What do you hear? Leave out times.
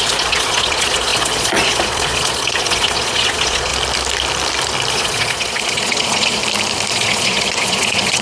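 Meatballs sizzling and crackling as they shallow-fry in sunflower oil in a pan.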